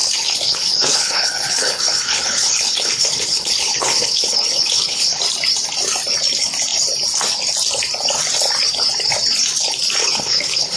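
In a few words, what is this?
digging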